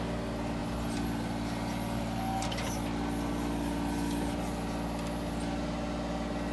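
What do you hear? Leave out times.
Kobelco mini excavator's diesel engine running steadily under hydraulic load while it digs, its tone shifting as the boom and bucket work, with a few short knocks from the bucket in the soil.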